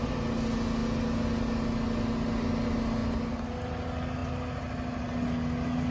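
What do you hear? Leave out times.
Diesel engine of a Volvo tracked excavator running steadily.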